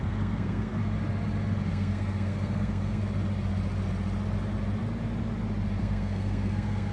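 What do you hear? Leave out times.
Fendt 930 Vario tractor's six-cylinder diesel engine running steadily under load as it pulls a dump trailer through snow, growing louder as it comes close.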